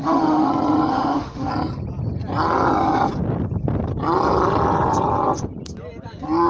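Camel bellowing with its mouth wide open as it is pushed and handled: four long groaning calls of about a second each, roughly two seconds apart.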